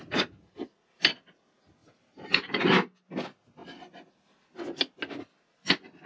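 Lengths of rod stock being handled and slid into a wooden storage rack on a workbench: irregular knocks and clacks mixed with scraping rubs, the longest scrape about two and a half seconds in.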